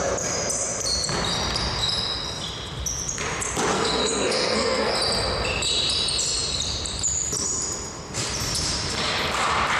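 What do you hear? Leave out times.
Basketball being dribbled on an indoor court during play, with repeated ball bounces and many short, high sneaker squeaks from players cutting on the floor, echoing in a large hall.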